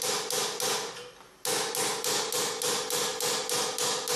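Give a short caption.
Hand stitching of a rasp.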